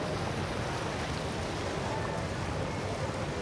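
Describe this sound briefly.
Steady mix of outboard engines running at idle and water wash around the hulls, with faint distant voices from many people.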